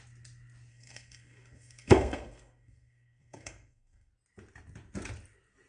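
Chinese cleaver cutting through a whole fish on a wooden cutting board: a few separate knocks of the blade against the board, the loudest about one and a half seconds in.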